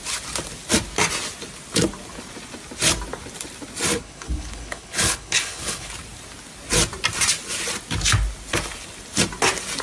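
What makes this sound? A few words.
slime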